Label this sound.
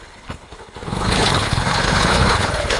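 engine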